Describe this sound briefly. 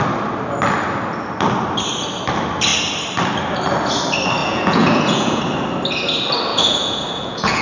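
Basketball game in a gym: the ball bouncing repeatedly on the wooden court, sneakers squeaking in short high chirps, and players' voices, all echoing in the hall.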